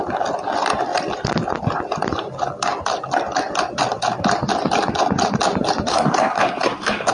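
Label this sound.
mixing bowl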